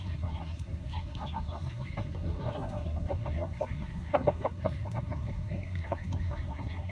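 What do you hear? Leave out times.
Chickens clucking in wire cages, in several short runs of quick clucks, over a steady low rumble.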